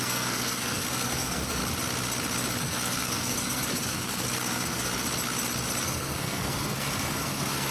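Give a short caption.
A DC-7B's Wright R-3350 radial engine being pre-oiled. It makes a steady mechanical running sound with a rhythmic chugging, which is air being pushed out of the lower cylinders with their spark plugs removed.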